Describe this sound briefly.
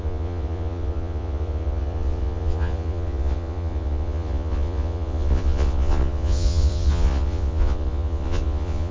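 Heavy diesel trucks: a Kenworth prime mover approaches and passes close.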